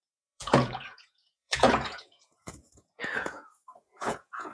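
Water splashing in a string of short bursts as a G10 slingshot frame is rinsed of sanding dust under a kitchen sink tap, with hands rubbing it clean.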